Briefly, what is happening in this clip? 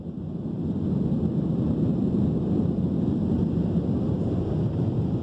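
Steady low roar of airliner cabin noise in flight, the engines and rushing air heard from a window seat.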